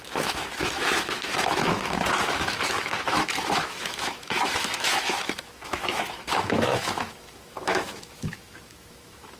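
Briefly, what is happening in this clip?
Cardboard and plastic doll packaging rustling and crinkling as it is cut and pulled apart with scissors, with many sharp snips and clicks.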